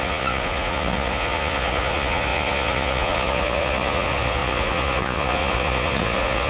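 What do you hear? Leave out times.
A Ford F-250 pickup's engine idles steadily.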